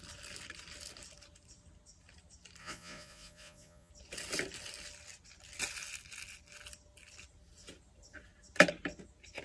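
Crinkling and tearing of packaging handled by hand in short rustling bursts, with a few sharp clicks, the loudest about eight and a half seconds in and another near the end.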